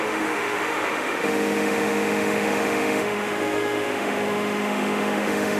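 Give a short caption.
A bandsaw sawmill's engine running at steady speed, with a loud, even hum.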